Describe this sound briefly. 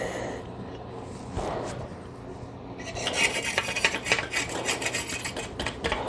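Knife sawing through a mineral wool insulation batt, a dry rasping scrape.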